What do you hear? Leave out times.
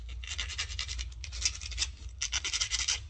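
Small piece of sandpaper rubbed quickly back and forth on freshly cut metal axle parts of a diecast toy car, taking the burrs off. It comes in several short spells of scratchy rubbing with brief pauses between them.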